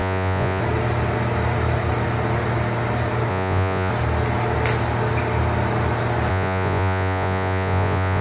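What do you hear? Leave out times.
Steady low machine hum with an even hiss over it, unchanging throughout, like a running fan.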